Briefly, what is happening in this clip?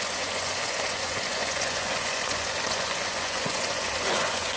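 Corn kernels with minced pork and carrots sizzling in a metal wok.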